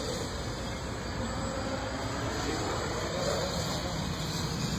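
X525 quadcopter's electric motors and propellers buzzing in flight, distant and steady, the pitch drifting up and down a little.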